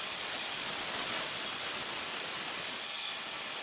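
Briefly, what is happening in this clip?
A 100-grit sanding belt on a rigid block rubbing against a wooden cylinder spun by a cordless drill, a steady hiss over the drill's faint motor whine.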